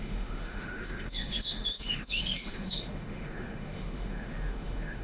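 A small songbird singing a quick phrase of about a dozen short, high notes, each sliding down in pitch, starting about half a second in and lasting a couple of seconds, with a few fainter high notes later, over a low steady background hum.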